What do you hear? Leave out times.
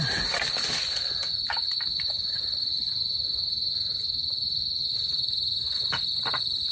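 Steady high-pitched drone of insects.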